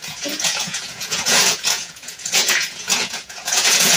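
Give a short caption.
Thin plastic bag of brownie mix crinkling and rustling in irregular bursts as it is shaken and squeezed empty over a plastic mixing bowl.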